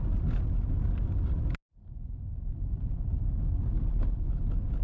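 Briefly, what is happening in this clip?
Road noise inside a moving car's cabin: engine and tyres on an unpaved dirt road, a steady low rumble.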